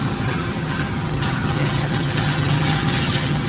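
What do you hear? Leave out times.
Intermodal freight cars rolling past close by with a steady rumble and wheel clatter.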